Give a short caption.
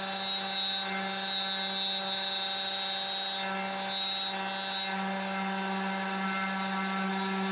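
Router spindle of a homemade manual copy-carving machine running steadily with a constant motor tone, its fine engraving bit cutting into wood.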